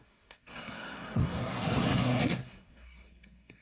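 Flash paper and flash wool igniting in a remote-controlled heating-element ashtray: a rushing hiss of flame lasting about two seconds, with a sharp pop partway through and a click near the end.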